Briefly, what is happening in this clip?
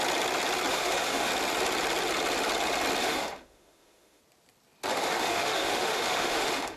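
Four-thread serger (overlocker) stitching and trimming a seam in sequined fabric.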